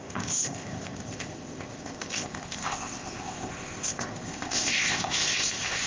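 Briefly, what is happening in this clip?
Table knife slicing through a round of baked cornbread: short crackly bursts of crumbly crunching and scraping with each cut, in several separate spells with pauses between.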